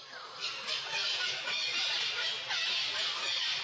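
Macaques squealing and screeching: a run of harsh, high-pitched calls that starts about half a second in and grows louder.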